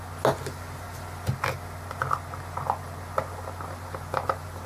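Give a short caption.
Small clicks and taps of a fountain pen, an ink bottle and its cap being handled and set down on a desk.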